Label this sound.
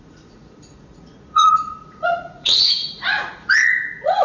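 parrot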